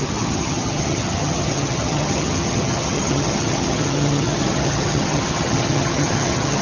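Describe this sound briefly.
River water rushing over rock cascades and small falls: a steady, unbroken roar of white water.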